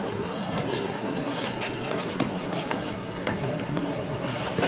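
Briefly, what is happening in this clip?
Scattered small clicks and light rustling of paper instant-soup cups being handled and their lids peeled open beside a small wood fire, over a steady outdoor hiss.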